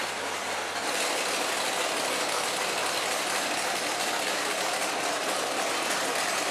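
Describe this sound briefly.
Nelson Racing Engines' naturally aspirated 474-cubic-inch all-aluminium LS V8 running steadily on an engine dyno, without revving. It is loud throughout.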